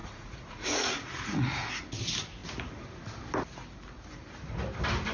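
Short rustling and rubbing sounds of hands working the pizza dough at the table, with a sharp click about three and a half seconds in.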